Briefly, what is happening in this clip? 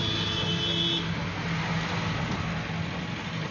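Engine and road noise from a moving vehicle: a steady low hum under a constant rush.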